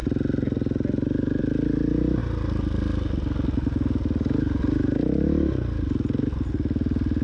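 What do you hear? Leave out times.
KTM 500 enduro dirt bike's single-cylinder engine running while the bike is ridden along a trail, mostly at a steady throttle.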